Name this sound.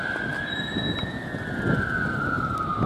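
ambulance siren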